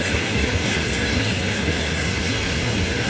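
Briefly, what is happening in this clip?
Freight train of open gondola wagons rolling past, its wheels rumbling and clattering over the rail joints.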